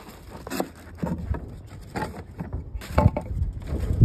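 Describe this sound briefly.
Thin wooden boards being set down onto crumpled aluminium foil, paper and sawdust in a metal fire pit: irregular wooden knocks and clatter mixed with foil crinkling and rustling.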